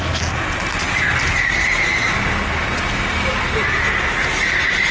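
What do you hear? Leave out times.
A dog whining.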